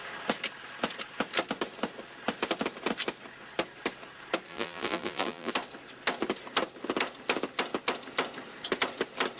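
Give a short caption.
Rapid, irregular rifle fire from several shooters at once.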